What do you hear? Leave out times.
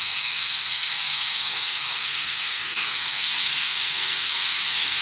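LEGO Technic 42055 bucket wheel excavators running on their Power Functions XL motors, with a steady hissing whir of plastic gear trains, bucket wheels and conveyors.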